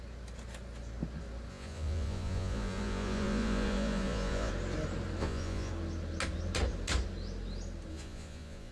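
Motorcycle muffler being worked onto its exhaust pipe by hand: three sharp metal clicks about six to seven seconds in. Underneath is a steady low hum and a rumble that swells and fades from about two seconds in.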